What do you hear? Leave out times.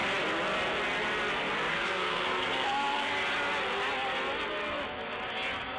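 A pack of Pro Buggy off-road race cars running and revving on a dirt track.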